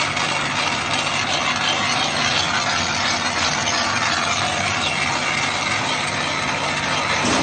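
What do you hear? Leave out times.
Small flat-die wood pellet mill running under load, pressing sawdust through its die with a steady mechanical grinding over a constant low hum.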